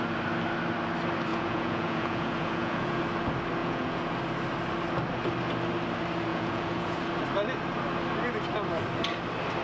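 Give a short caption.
An engine running steadily at idle while a school bus is pulled by chain up a steel lowboy trailer ramp.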